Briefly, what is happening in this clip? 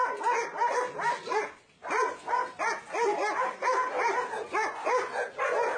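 Many dogs barking and yipping at once in a continuous, overlapping din, with only brief lulls.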